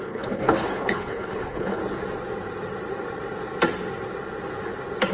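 Wooden spatula stirring chicken curry in a nonstick wok, knocking sharply against the pan three times over a steady low hiss.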